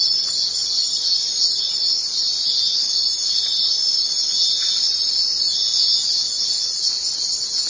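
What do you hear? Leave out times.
Insect chorus.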